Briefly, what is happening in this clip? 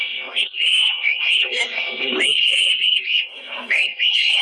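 Parrots chirping in an aviary.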